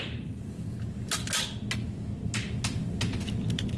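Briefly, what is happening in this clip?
Four rifle shots spread out.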